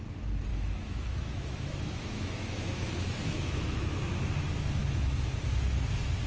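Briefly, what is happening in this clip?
City street traffic: a steady rumble of passing cars with the hiss of tyres on wet roads.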